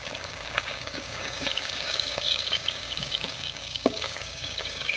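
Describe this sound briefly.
Pabda fish sizzling as they fry in mustard oil in a kadai, with a few sharp metal clicks as a steel spatula lifts them out of the pan.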